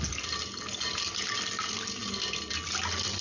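A milk, Rooh Afza and ice mixture being stirred in a bowl with a spatula: liquid sloshing, with many small clicks of ice cubes knocking together and against the bowl.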